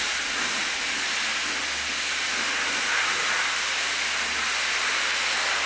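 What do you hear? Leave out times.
Steady hissing spray from a car-wash hose wand over a constant low hum.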